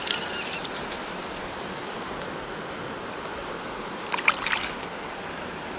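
Steady rush of a flowing river, with a few short sharp noises near the start and again about four and a half seconds in, as the trout is handled and unhooked in the landing net.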